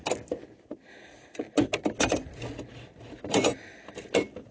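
Sharp metallic clicks and knocks, several in quick succession with the loudest about two and three and a half seconds in, from fitting a replacement crank operator into a truck camper escape hatch's aluminium vent frame.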